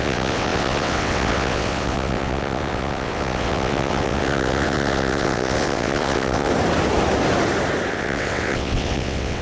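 Sea surf breaking on a sandy beach, a steady wash that swells to its loudest about six and a half seconds in and then eases, with wind buffeting the microphone.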